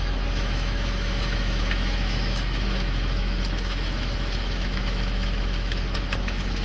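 A fishing boat's engine running with a steady low hum, under the hiss of water splashing as fish thrash in the hauled net, with a few faint clicks.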